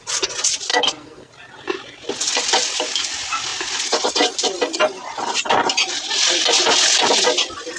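Oil sizzling and crackling under a paratha in a hot iron frying pan, with a steel spoon clinking and scraping on it as the oil is spread. The sizzle starts about two and a half seconds in.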